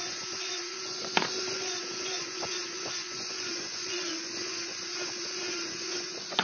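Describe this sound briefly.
Handheld angle grinder with a sanding disc running against wood, its motor note steady but sagging briefly each time the disc is pressed in, with a few sharp clicks.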